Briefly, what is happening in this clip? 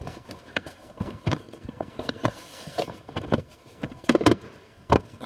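Irregular clicks, knocks and rustling of plastic trim under a car's dashboard being handled and fitted back in place.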